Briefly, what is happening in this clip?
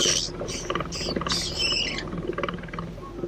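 Pet parrot chattering and squawking in short, sharp calls.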